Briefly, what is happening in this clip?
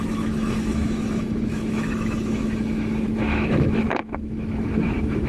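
Motorized banca's engine running steadily, a constant even hum, with a few short knocks on the boat.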